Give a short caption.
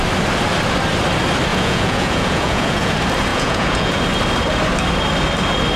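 Steady outdoor background noise with a road-traffic rumble.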